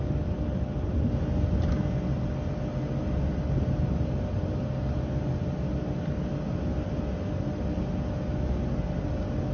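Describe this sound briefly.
Steady low rumble of ethanol-plant machinery with a constant hum in it.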